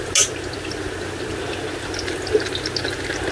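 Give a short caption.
Motor oil pouring faintly from a plastic jug through a funnel into an engine's oil filler.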